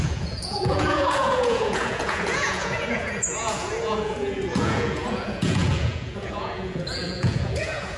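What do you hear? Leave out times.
Volleyball play in a large gymnasium: scattered sharp thuds of the ball being hit and bouncing on the hardwood floor, with short high sneaker squeaks.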